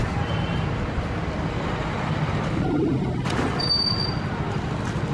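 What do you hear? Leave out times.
Steady low background rumble.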